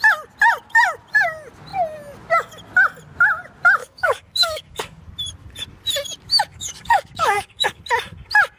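A dog whining over and over in short, high-pitched cries, each sliding down in pitch, about three a second without a break.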